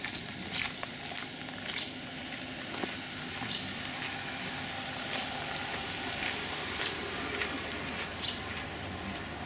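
A bird repeats a short, falling chirp about once a second over a steady high insect drone, with footsteps crunching on a gravel path.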